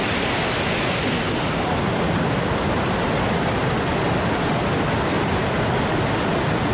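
Steady rush of whitewater at Gullfoss waterfall, the Hvítá river churning through the rapids and pouring over the falls.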